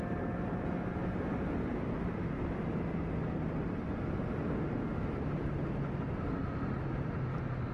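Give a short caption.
Motorcycle engine running at a steady cruise under a constant rush of wind and tyre noise on a wet road.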